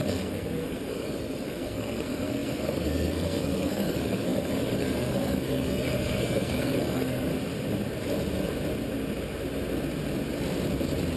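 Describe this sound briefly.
Go-kart motor heard from on board while lapping, its pitch climbing as the kart speeds up and dropping as it slows for corners.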